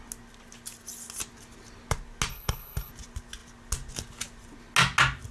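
A Topps Chrome trading card being handled and slid into a rigid clear plastic toploader: scattered light plastic clicks and taps, with two sharper clicks about five seconds in. A faint steady hum runs underneath.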